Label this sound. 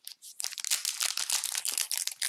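card pack wrapper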